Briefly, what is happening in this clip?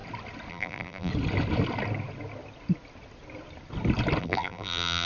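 Scuba diver breathing underwater on an open-circuit regulator.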